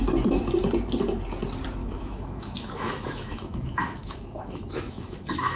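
Wet eating sounds of a meal being eaten: chewing and mouth smacks with scattered small clicks, and a brief low murmur near the start.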